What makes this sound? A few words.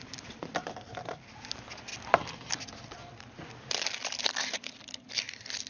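onion skin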